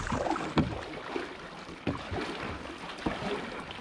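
Kayak paddling: a double-bladed paddle dipping and splashing in the water close to the hull, with sharper splashes about every second or so.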